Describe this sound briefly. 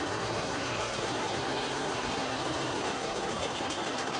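Diesel engines of construction machinery running steadily, among them a hydraulic crawler excavator working.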